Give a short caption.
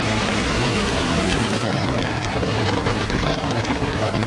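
Quadcopter drone's motors and propellers humming steadily, heard close up from the camera on board, with a rushing noise over it. The hum's pitch shifts slightly a few times as the drone manoeuvres.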